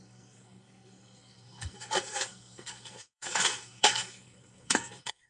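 Metal utensil clinking and scraping against a steel pot as aromatics are stirred, in several short bursts over a faint steady hum. The sound cuts off abruptly near the end.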